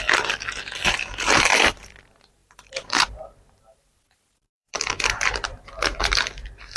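Packaging being torn and rustled by hand, crinkling and crunching in two spells with a silent pause of about three seconds between them.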